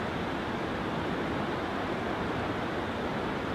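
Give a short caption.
Large waterfall in heavy flow pouring: a steady, dense rush of water.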